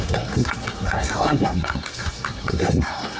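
A pony walking on a tiled walkway, its hooves clip-clopping in short sharp knocks, under people's voices.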